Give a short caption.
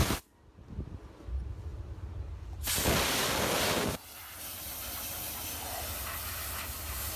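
Handheld steam cleaner gun jetting steam in a steady, loud hiss.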